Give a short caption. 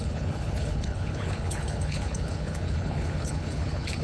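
Small dogs playing and running through dry leaf litter.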